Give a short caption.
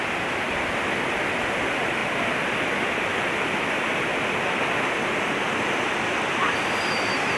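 Muddy floodwater rushing steadily over rocks, an even unbroken rush of water.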